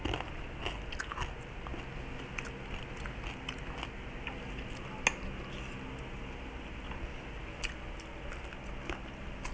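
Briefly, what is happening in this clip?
Chewing and biting on crispy deep-fried pork leg (crispy pata), with many small wet mouth clicks and some crunching of the fried skin.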